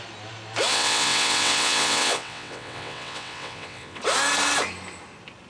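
Cordless drill-driver spinning screws out of a small plastic cover on an outboard motor: a run of about a second and a half, then a shorter burst near the end, each starting with a rising whine as the motor spins up.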